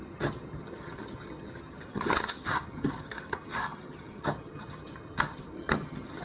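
Hands squeezing, stretching and pressing a thick white slime, giving irregular sticky clicks and pops. The pops come in a quick cluster about two seconds in, then spaced out every second or so.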